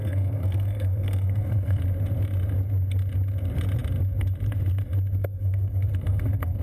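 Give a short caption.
Riding noise from a moving bicycle picked up by a seat-post-mounted camera: a steady, loud low rumble of wind and road vibration.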